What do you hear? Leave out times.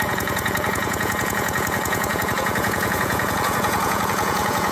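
Two-wheel walking tractors (power tillers) running steadily while their cage wheels churn through a flooded rice paddy. The engine sound shifts abruptly a few times.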